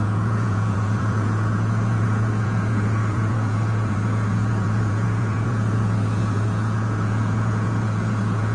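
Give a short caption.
Bobrick B-700 AirCraft hand dryer, set off by a hand under its nozzle, blowing steadily with a strong low hum.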